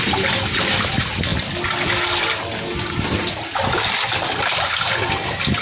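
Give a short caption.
Muddy pond water sloshing and splashing irregularly as a man wades chest-deep and gropes along the bottom with his hands, with small trickles of water.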